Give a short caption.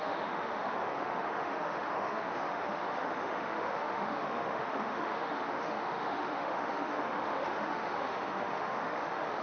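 Steady rushing background noise in an open field, with small birds chirping briefly now and then.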